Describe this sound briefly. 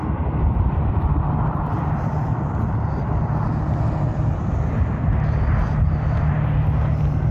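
Steady rumble of traffic on the highway below, with wind on the microphone.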